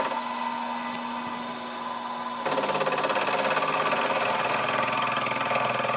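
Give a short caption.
Sherline vertical mill running.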